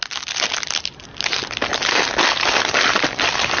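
Plastic wrapper crinkling as a small Funko figure is pulled out of a cardboard advent-calendar compartment and unwrapped. The first second or so is quiet, then a dense run of crackles starts about one and a half seconds in.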